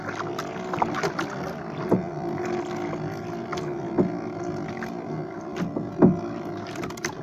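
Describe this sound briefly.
Small wooden outrigger boat rocking at sea: water sloshing against the hull with scattered knocks and taps from the boat and fishing gear, over a steady low hum.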